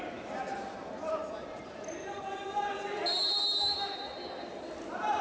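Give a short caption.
Voices calling and talking, echoing in a large sports hall, with occasional thuds. Three short, steady, high whistle-like tones sound.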